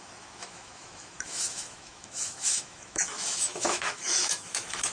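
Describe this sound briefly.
Hobby knife blade cutting through thin cardstock in short scratchy strokes.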